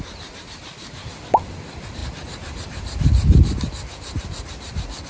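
A sliver of deer antler being rubbed back and forth on a wet grinding stone, a faint steady scraping as it is ground thin into a needle. About one and a half seconds in there is one short, loud plop that sweeps up in pitch.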